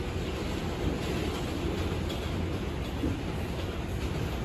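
Inside an R142 subway car running at speed: a steady rumble of wheels on the rails, with faint clicks from the rail joints.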